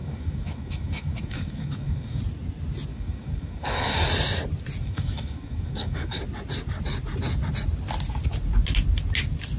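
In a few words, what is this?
highlighter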